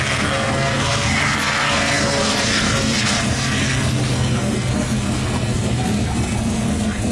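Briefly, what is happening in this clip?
Cars idling at a drag strip starting line: a steady low engine hum.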